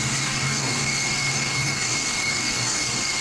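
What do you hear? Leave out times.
Steady whirring whine of an electric mixer running, whipping eggs and yolks into a foam.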